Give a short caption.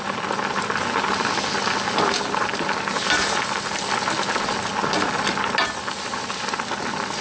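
Milk-and-onion cream sauce bubbling and sizzling in a cast iron skillet as pasta water is poured in and stirred with a wooden spoon.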